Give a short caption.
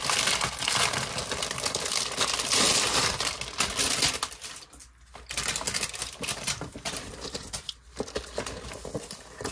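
Plastic packaging crinkling and rustling as hands pull items out of poly mailer bags and clear plastic sleeves, with some tearing of the plastic.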